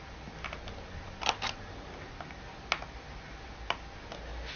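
Scattered light metallic clicks and ticks of a small screwdriver working the screws of a MacBook's RAM cover in the battery bay, about seven in all. The loudest pair comes about one and a half seconds in.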